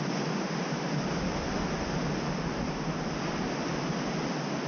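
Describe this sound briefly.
Ocean surf breaking on a rocky reef and sandy beach: a steady wash of waves.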